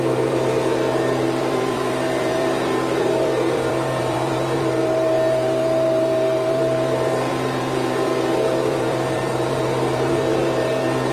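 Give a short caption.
Stihl BG 86C handheld leaf blower's two-stroke engine and fan running steadily at a constant speed.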